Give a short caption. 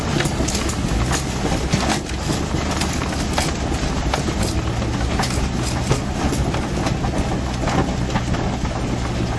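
1989 Jeep Cherokee's engine running at trail speed, heard from inside the cab, its note rising for stretches as it pulls. Frequent short rattles and knocks from the truck's body as it crawls over rough, rocky ground.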